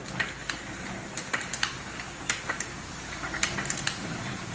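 Home elliptical cross-trainer in use, its moving parts giving light, irregular clicks and ticks as the pedals and handles swing.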